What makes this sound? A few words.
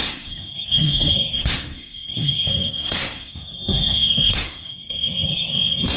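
belt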